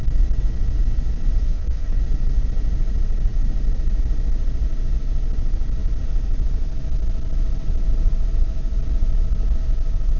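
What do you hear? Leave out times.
Helicopter in cruising flight heard from inside the cabin: a loud, steady rumble of rotor and engine with a constant whine held at one pitch.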